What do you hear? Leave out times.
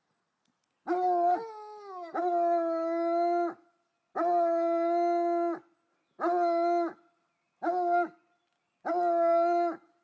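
Gascon-Saintongeois scenthound baying on wild boar.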